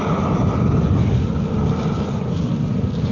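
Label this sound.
engine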